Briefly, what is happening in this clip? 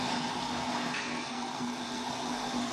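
Mini CNC milling machine running: a steady mechanical whir with a constant high whine.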